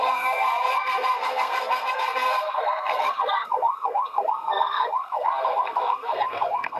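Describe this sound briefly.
Fire engine sirens sounding in a fast yelp.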